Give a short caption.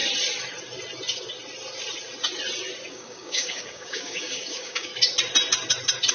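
A wire spider strainer and a metal spatula scraping and clinking against a steel wok as fried peanuts and chillies are scooped out of hot oil, over a faint, steady sizzle.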